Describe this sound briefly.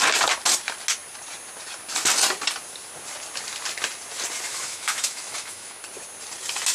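Intermittent rustling and crinkling of something being handled, in several short bursts with a few sharp clicks.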